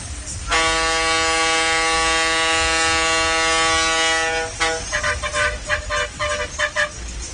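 Bus air horn sounding one long steady blast of about four seconds, then a quick run of short toots, over the low running rumble of the bus.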